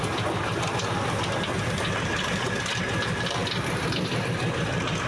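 Fishing boat's engine running steadily and loudly, with water rushing along the hull.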